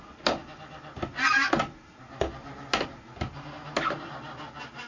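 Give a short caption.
Knocks and clothing rustle from a hand-held camera being handled and turned close to the microphone.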